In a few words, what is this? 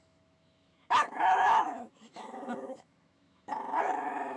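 dog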